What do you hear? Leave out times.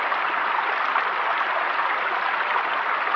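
Small rocky forest stream running steadily over stones and a low cascade.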